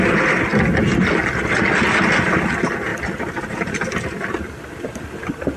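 Dry rye berries pouring from a paper sack into a stainless steel kettle: a steady rattling hiss of kernels hitting metal and each other, which thins out after about four seconds. Near the end come a few sharp crackles of the emptied paper sack being handled.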